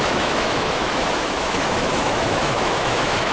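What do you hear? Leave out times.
Continuous rushing water noise like ocean surf, swelling and easing slowly without a break.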